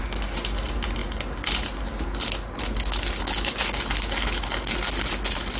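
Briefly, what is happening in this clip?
Small plastic Indomie seasoning sachets crinkling and being torn and snipped open with scissors: irregular rustles and short clicks.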